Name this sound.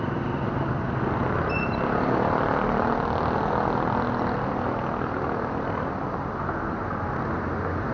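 traffic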